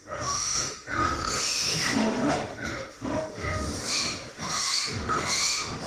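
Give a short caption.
Pigs vocalising in a near-continuous, irregular string of calls with only short breaks between them.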